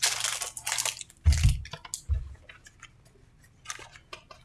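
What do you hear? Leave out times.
Wrapper of a trading-card pack being torn open and crinkled by hand, in several bursts of crinkling with quiet gaps between.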